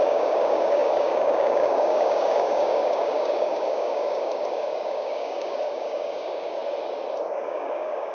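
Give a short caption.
Yogasleep Hushh portable white noise machine playing a steady hiss.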